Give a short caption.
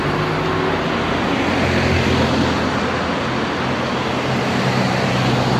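Road traffic.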